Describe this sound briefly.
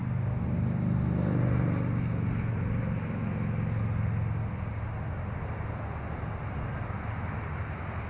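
Road traffic.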